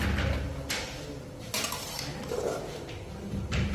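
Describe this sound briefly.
Long metal spatula scraping and knocking against the side of a large aluminium cooking pot as onions and mutton are stirred. It gives repeated scrapes and clinks.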